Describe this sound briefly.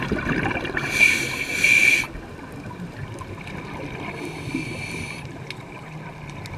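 Underwater sound of a scuba diver's breathing.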